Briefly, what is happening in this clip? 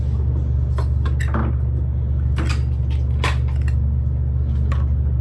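Toy kitchen dishes and utensils being handled: scattered light clicks and clinks.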